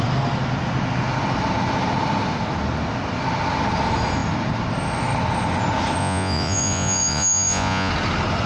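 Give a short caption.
Rear-loader garbage truck's engine running while the hydraulic packer cycles on cardboard boxes, with a steady whine throughout. The engine swells up under load a few times.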